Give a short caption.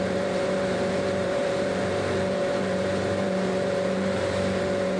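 A fishing boat's engines running steadily at speed, over the rush of the wake and wind.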